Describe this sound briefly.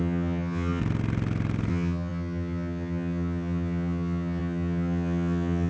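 Harley-Davidson Street Bob 114's Milwaukee-Eight 114 V-twin running through a Cobra Neighbor Hater slip-on exhaust while riding.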